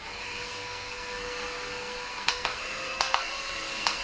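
Battery-powered handheld mini fan with Mickey ears running: a steady small-motor whine with an airy hiss that starts as it is switched on and creeps slightly up in pitch. A few light clicks of handling come in the second half.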